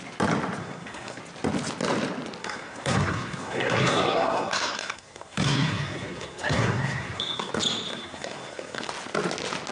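A volleyball being struck in play in a large gymnasium: about half a dozen sharp slaps of hands on the ball, a second or more apart, each ringing on in the hall's echo. Players' voices call out between the hits.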